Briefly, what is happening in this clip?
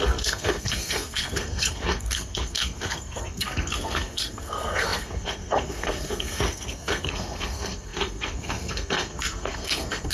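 Close-miked eating sounds: wet chewing and lip smacks, with fingers squishing and mixing rice, dal and crisp shredded potato fry on a steel plate. It comes as a dense, uneven run of small clicks and smacks.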